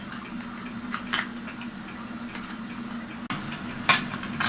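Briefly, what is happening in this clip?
Light metallic clicks and taps of a small tool working the bent-over tabs on a clock's brass bezel ring, about ten of them at irregular intervals, over a steady low hum.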